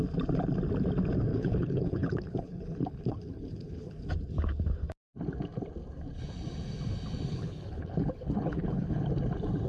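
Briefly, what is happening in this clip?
Scuba diver breathing through a regulator underwater.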